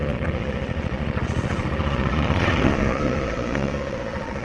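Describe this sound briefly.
Motorcycle engine running at low speed as the bike is ridden in slow, tight figure-eight loops, with a steady hum.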